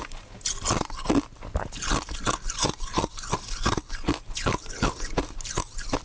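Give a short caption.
Frozen basil-seed ice cubes crunching and cracking as they are bitten, chewed and broken off a block by hand, close to a clip-on microphone: a dense, continuous run of sharp cracks and crunches.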